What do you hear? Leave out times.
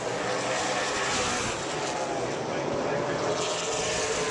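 Race car V8 engines running around the oval.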